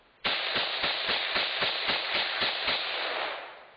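Rifle firing a rapid burst, about four shots a second for roughly two and a half seconds, the reports ringing on briefly after the last shot.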